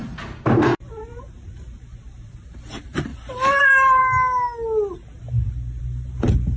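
Domestic cat meowing: a short meow about a second in, then one long, loud meow that drops in pitch at its end. A brief loud noise burst comes just before, and a sharp knock near the end.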